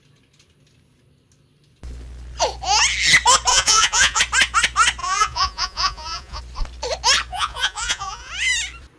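High-pitched laughter in quick repeated bursts, dubbed over the picture. It starts abruptly about two seconds in and cuts off just before the end.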